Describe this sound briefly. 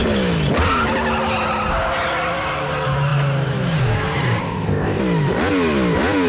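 Several motorcycle engines revving hard at speed, their pitch climbing and dropping again and again through gear changes.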